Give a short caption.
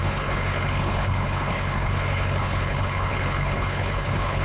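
Nissan Navara D40's YD25 four-cylinder diesel idling steadily on its first run after a duplex timing chain conversion, with no chain rattle.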